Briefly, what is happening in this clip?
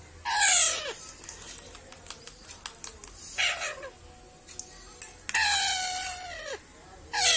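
A young Alexandrine parakeet calling over and over during spoon-feeding.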